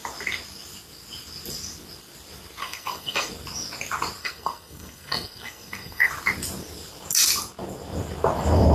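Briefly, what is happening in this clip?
Close-miked eating sounds from a hot dog: small wet mouth and finger-licking clicks.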